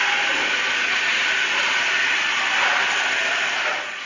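Aloe leaf brushing machine with rotating bristle rollers running, a steady hiss with a faint whine, dropping a little in level near the end.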